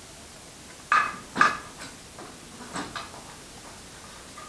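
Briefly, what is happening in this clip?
Small engine parts being handled on a metal workbench during a teardown: a handful of sharp metal clinks and knocks in pairs.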